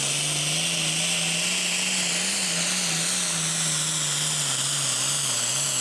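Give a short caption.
International Harvester pulling tractor's turbocharged diesel running wide open under load, dragging the weight sled. The engine note holds steady.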